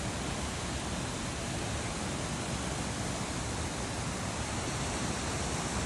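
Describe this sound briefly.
Mountain waterfall.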